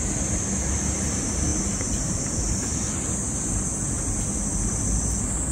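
Insects shrilling in a steady, unbroken high-pitched chorus from an overgrown grassy field, over a low rumble.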